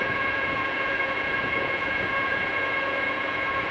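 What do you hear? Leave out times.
Ganz-MÁVAG V63 electric locomotive standing with its transformer and auxiliary machinery switched on: a steady hum and high whine at several fixed pitches.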